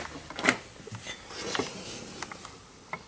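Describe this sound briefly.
Steel shift-fork alignment tool being set onto the shift forks of a Harley-Davidson four-speed transmission, giving a few light metal clicks and taps with faint rubbing of handling in between.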